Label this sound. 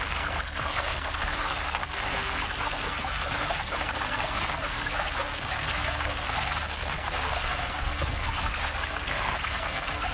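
ambient noise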